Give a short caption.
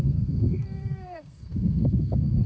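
A person's voice making wordless, drawn-out high tones.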